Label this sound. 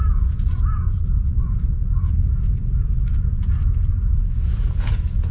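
crow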